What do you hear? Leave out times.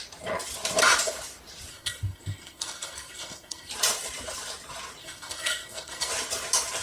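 Kittens playing on a floor: scattered rustling of brown paper and clattering of small toys.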